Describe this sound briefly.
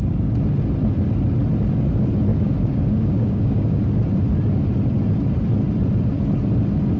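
Boeing 737-800's CFM56-7B jet engines in reverse thrust on the landing rollout, heard inside the cabin.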